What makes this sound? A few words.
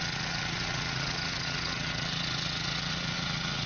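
power weeder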